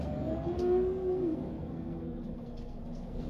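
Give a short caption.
Scania L94UB Lahti Scala city bus under way.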